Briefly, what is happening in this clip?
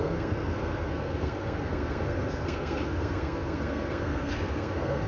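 Gas furnace circulating blower motor running steadily right after power is applied to the furnace.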